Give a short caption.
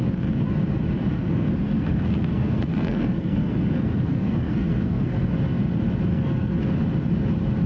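Boeing 737-700 cabin noise in the climb: the steady roar of its CFM56-7B engines and rushing air, heard from a window seat over the wing.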